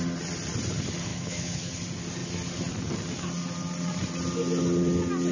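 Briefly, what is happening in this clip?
Speedboat engine running steadily at speed, over a constant hiss of rushing water and wind.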